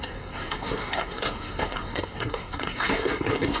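Small irregular clicks and light rustling of a plastic container and its insert being handled and wiped by hand with a wet paper towel.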